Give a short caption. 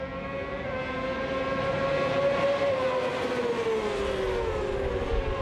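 Several racing motorcycles at speed on a circuit, their engines revving high with the pitch repeatedly climbing and dropping.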